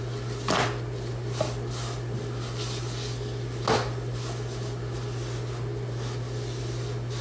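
Pizza dough slapped down onto a semolina-dusted stone countertop while being stretched by hand: two sharp slaps about three seconds apart, the first under half a second in, with a softer tap between them. A steady low hum runs underneath.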